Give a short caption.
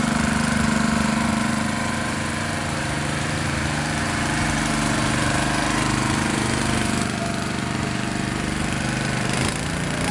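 Honda GX120 single-cylinder four-stroke engine on a Lesco core aerator running steadily.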